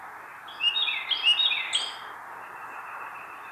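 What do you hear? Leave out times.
A songbird singing three bouts of quick, repeated down-slurred notes.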